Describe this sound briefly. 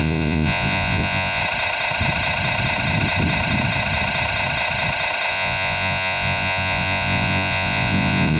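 Radio-controlled model dump truck running with a steady engine-like idle hum.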